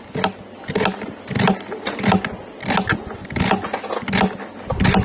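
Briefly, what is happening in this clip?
Kitchen knife slicing a carrot into rounds on a plastic cutting board.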